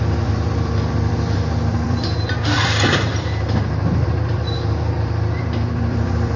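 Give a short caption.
Caterpillar wheeled material handler's diesel engine running steadily, with several short bursts of clanking and rattling scrap metal as it loads a gondola rail car.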